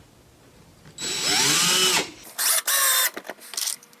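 Cordless drill/driver driving screws through a steel hinge into a wooden board: one longer run about a second in with the motor pitch rising and then falling, followed by several short trigger bursts.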